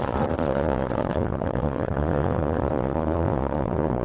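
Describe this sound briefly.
Yamaha FZ-09's three-cylinder engine and wind rush while riding: the engine note sinks as the bike eases off.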